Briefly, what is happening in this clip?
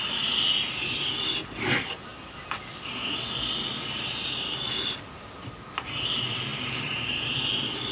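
The L-shaped cutter of a Stanley 71 router plane being honed on a combination waterstone.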